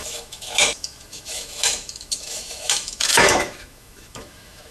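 A chef's knife chopping carrots into large chunks on a wooden cutting board: a few sharp knocks about a second apart, the loudest about three and a half seconds in.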